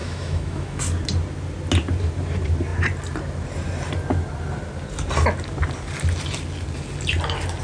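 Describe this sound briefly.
Close-up clicking and tapping of spotted babylon sea snail shells as a wooden toothpick picks the meat out, with shells knocking on a glass bowl and wet sauce sounds. The clicks are irregular.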